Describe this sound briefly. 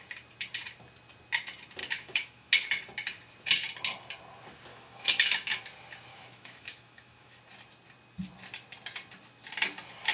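Hand tools and hardware being handled, with irregular runs of clicks, clinks and clatter and quieter gaps between them.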